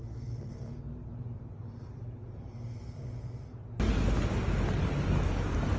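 A cat purring softly close up, rising and falling with its breaths. About four seconds in it cuts to loud outdoor street noise with wind buffeting the microphone.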